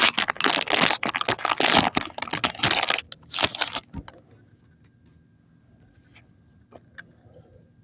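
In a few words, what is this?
foil wrapper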